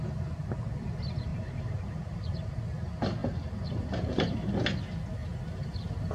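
Outdoor ambience: a steady low rumble with short, high bird chirps scattered through it, and a few soft knocks or rustles around the middle.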